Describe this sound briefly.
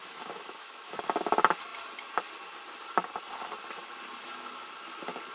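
Wooden slicker rubbed hard against the leather of a wallet.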